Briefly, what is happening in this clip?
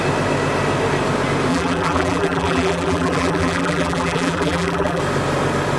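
Fire engine running steadily at the scene, a constant low engine hum under an even hiss, with hose water spraying.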